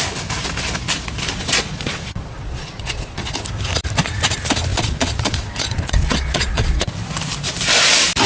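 Footsteps crunching on dry leaf litter, then a hand tool chopping into hard, dry soil in quick strokes about three a second, followed near the end by a louder scraping rush of loosened earth.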